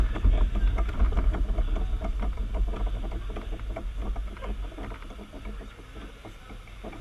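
Shifter kart rolling slowly over asphalt with its engine off: a low rumble with many small irregular clicks and rattles, fading away toward the end.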